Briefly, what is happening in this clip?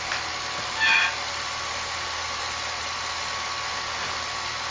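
Home-movie film projector running, a steady mechanical clatter.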